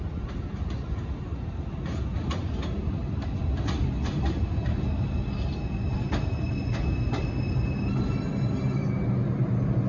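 New York City subway train running through the station, with a heavy low rumble and repeated sharp clacks of the wheels over the rail joints. A thin high whine from the wheels or motors comes in about halfway through and fades near the end.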